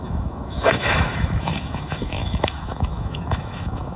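Golf club striking a ball off the turf: a single sharp crack about a second in.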